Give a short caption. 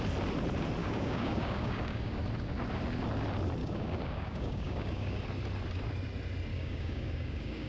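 2020 Yamaha Ténéré 700's 689 cc parallel-twin engine under way on a dirt track, its revs climbing and dropping back several times as the bike accelerates and shifts, over a steady rushing noise.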